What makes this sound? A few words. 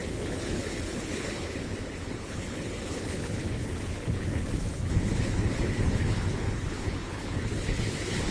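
waves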